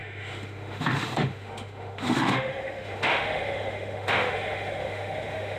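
Indesit washing machine's brushed drum motor starting up in jerks: several uneven surges in the first few seconds, then running more steadily over a low steady hum. The pulsing is the fault the repairman traces to sparking, worn motor brushes.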